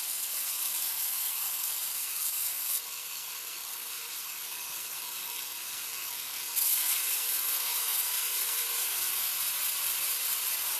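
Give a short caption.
Band sawmill's vertical blade ripping a pine cant on a log carriage: a steady, high, hissing sawing noise.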